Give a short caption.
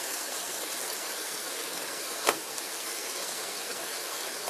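Ham slices sizzling in a hot Trangia frying pan over a gas canister burner: a steady frying hiss with a few light clicks of handling.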